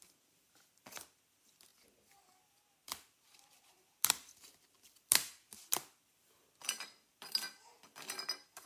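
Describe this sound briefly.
Trading cards in rigid plastic top loaders set down one after another on a hard tabletop.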